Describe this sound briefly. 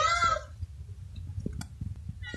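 Domestic cat meowing repeatedly.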